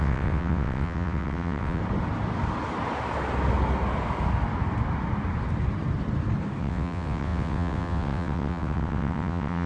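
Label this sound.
road traffic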